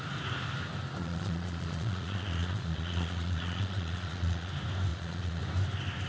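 Keikyu 1000-series commuter train running at speed, a steady low rumble of wheels on rail and running gear with faint ticks, heard from inside the leading car.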